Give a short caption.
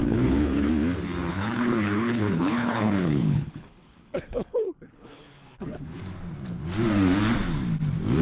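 Dirt bike engine revving up and down over and over as the rider works the throttle and gears along the trail, heard from on the bike.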